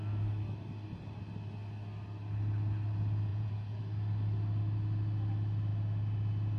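Crane's engine running steadily with a deep hum while it holds a mobile home on the lift; it gets louder about two seconds in.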